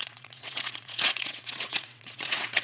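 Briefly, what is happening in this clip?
Wrappers of 2009 Upper Deck Champs hockey card packs crinkling and tearing as they are opened by hand, with the cards handled between them.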